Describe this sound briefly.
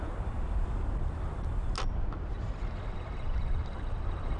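Wind rumbling on the microphone.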